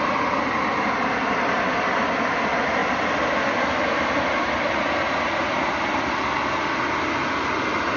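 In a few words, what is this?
heat gun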